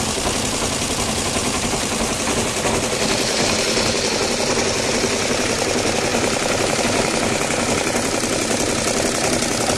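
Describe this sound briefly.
Multi-needle embroidery machine stitching at speed: a fast, steady mechanical chatter of needle strokes.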